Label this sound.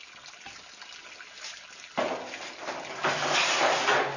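hammer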